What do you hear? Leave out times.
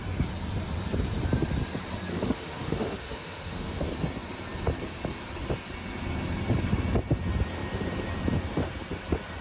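Cabin noise of an Ashok Leyland AC sleeper bus running at highway speed: a steady low rumble of engine and road, with frequent rattles and knocks from the body.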